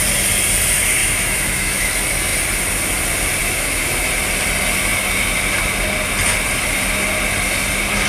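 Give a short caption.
Diesel engines of a crawler excavator and a dump truck running steadily as the excavator digs and loads soil into the truck, with a constant low hum and a few faint knocks.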